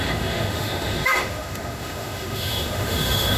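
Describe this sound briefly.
Street traffic, engines running under background voices.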